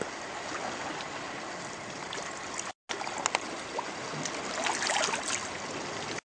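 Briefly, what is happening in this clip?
Small waves lapping faintly against shore rocks.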